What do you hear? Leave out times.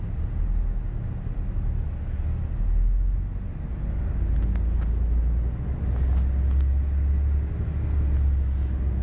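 Scania L113CRL low-floor city bus running, with a steady low engine rumble that swells and eases.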